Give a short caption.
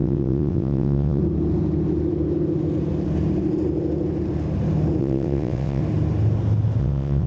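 Boat engines running steadily, with surf and wind noise on the microphone.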